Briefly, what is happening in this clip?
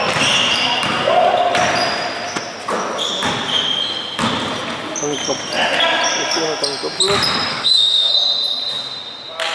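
Basketball bouncing on a hardwood gym floor during play, with voices calling out over it. It echoes in a large hall.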